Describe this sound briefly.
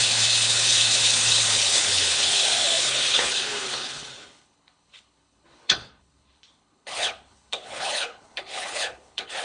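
Belt grinder grinding a piece of angle-iron steel, a steady hiss over the motor hum.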